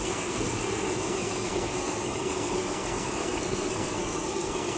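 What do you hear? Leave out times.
Reciprocating air compressor running steadily, pumping air for the CNC machines: a continuous mechanical drone with a steady hum.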